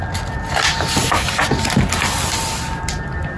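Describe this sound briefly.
Paper rustling as the page of a hardcover picture book is turned and smoothed down.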